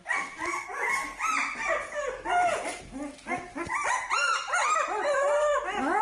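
Aksaray Malaklı puppies, about 12 days old, whining and crying: a rapid string of short squeals, each rising then falling in pitch.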